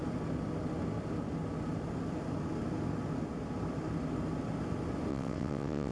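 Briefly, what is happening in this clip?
Cabin noise of a Let 410 twin-turboprop airliner descending to land: the steady drone of its engines and propellers heard through the fuselage.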